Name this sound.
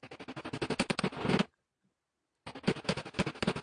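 mitre saw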